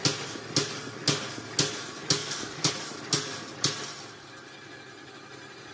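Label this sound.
punch press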